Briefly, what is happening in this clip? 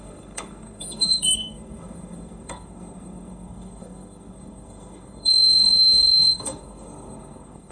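Indesit DIE 2B19 dishwasher control panel beeping.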